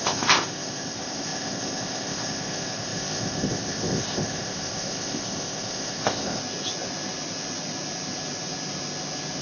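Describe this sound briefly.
A steady electrical hum with a constant high whine from workshop equipment, with a few light clicks and knocks as the glass tube and its metal clamp are handled and repositioned on the stand.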